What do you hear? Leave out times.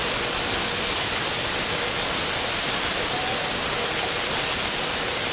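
Butter with garlic and ginger sizzling in a hot grill pan, a light frying hiss with a faint steady hum and a few small clicks.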